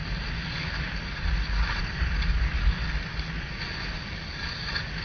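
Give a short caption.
Skis hissing and scraping over groomed snow while being towed up a button drag lift, with low wind rumble on the microphone.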